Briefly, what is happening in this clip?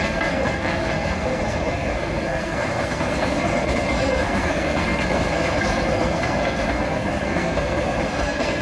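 Freight train of tank wagons rolling over a short concrete railway bridge.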